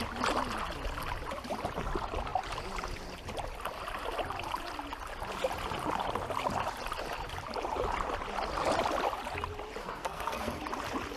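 Water lapping and splashing around a canoe on a river, with scattered light knocks and clicks.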